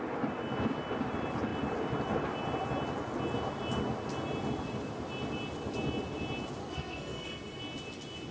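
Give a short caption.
Rain falling.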